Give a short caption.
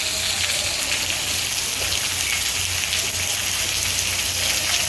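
Steady rain falling on a railway station platform and tracks, an even hiss.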